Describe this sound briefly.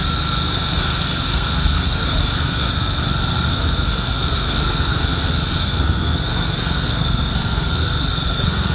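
Royal Enfield Bullet 500's single-cylinder engine running at road speed under steady wind noise.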